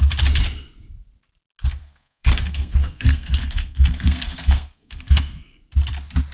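Computer keyboard being typed on: quick runs of keystrokes with short pauses between them.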